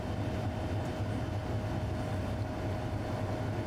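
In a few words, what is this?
machinery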